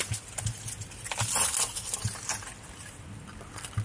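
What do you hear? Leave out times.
Footsteps crunching and scuffing over rocks and dry leaf litter, with irregular sharp knocks and a few longer stretches of rustling and scraping through brush.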